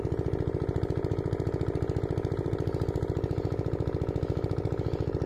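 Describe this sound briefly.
A small engine running steadily at constant speed, with an even droning note that doesn't change throughout.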